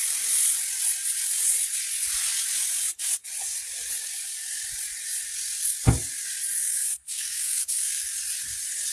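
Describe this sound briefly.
Cleaning spray hissing in short bursts onto an air conditioner's evaporator coil, with a faint, fast, even ticking between bursts.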